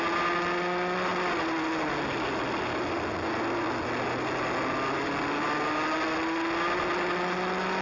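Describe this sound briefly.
Cadet kart's small engine, heard from onboard at racing speed.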